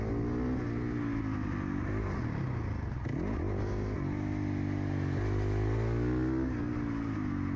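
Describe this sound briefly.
KTM single-cylinder four-stroke supermoto engine heard onboard, revving up and dropping back over and over as the rider accelerates out of corners and backs off into them, with wind noise.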